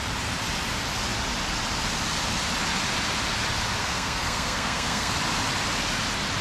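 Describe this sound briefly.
Rain and car traffic on a city street: an even, unbroken wash of noise with a low rumble of engines and tyres underneath.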